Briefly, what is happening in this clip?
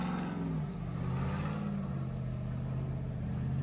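Hummer H2's V8 engine under load in deep mud and water, the revs rising and falling several times as the throttle is worked.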